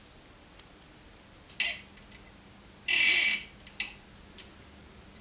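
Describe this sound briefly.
Sparse clicks and knocks of small brass workpieces being handled.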